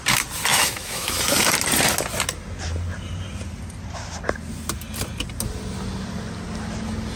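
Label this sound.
car interior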